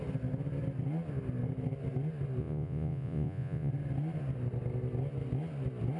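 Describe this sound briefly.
Arctic Cat snowmobile engine running at low speed, its pitch wavering up and down with small throttle changes as the sled creeps along.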